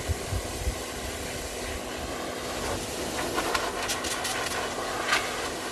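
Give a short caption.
Pet grooming blower (high-velocity dog dryer) running steadily: a rushing hiss of air over a constant motor hum.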